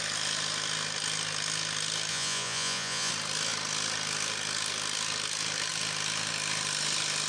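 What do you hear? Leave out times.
A classic Farmall tractor engine running hard under load as the tractor pulls a weight-transfer sled down the track, at a loud, steady level.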